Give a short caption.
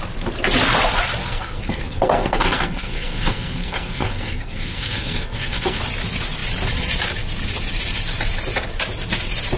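Wet steel-wool scrubber rasping over stainless-steel kitchen chimney filter plates, with scattered clanks and knocks as the metal plates are shifted in a plastic tray.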